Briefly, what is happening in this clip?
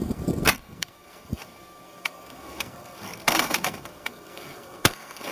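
Long gun fired down into the water at close range.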